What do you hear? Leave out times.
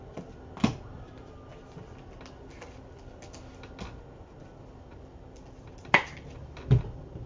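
Trading-card packs and cards being handled on a tabletop: a few sharp taps and clicks, three of them louder, with faint rustling of foil wrappers between.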